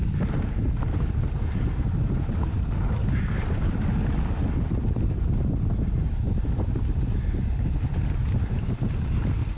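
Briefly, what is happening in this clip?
Wind buffeting an action camera's microphone while mountain biking down a dirt singletrack, a steady heavy rumble with the occasional knock and rattle from the trail.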